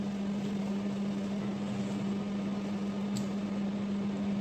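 Steady low hum of a running household appliance over faint hiss, with one faint click about three and a half seconds in.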